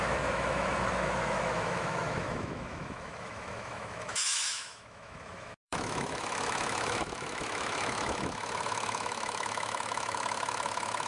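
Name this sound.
truck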